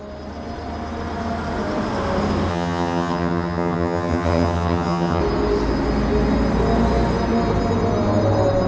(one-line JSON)
{"title": "Lida, Belarus, at the church", "date": "2015-08-01 08:40:00", "latitude": "53.89", "longitude": "25.30", "altitude": "145", "timezone": "Europe/Minsk"}